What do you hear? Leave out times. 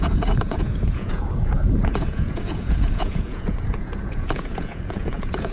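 Mountain bike rolling fast down a rough dirt singletrack: a steady rumble and rattle of the bike over bumpy ground with wind buffeting the microphone, and many small clicks and knocks. Several brief high-pitched squeals.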